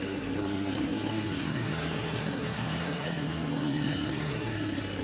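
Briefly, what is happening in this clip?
A vehicle engine running under way.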